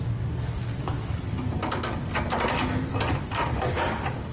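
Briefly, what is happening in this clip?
Horizontal window blinds tilted with the twist wand: a few single clicks.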